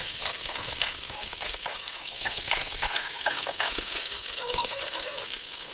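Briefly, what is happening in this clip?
Green peas sizzling in a metal wok while a metal spatula stirs them, with frequent light clicks and scrapes of the spatula against the pan over a steady sizzle.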